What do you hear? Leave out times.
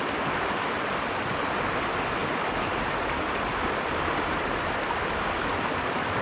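River water running over rocks, a steady even rushing.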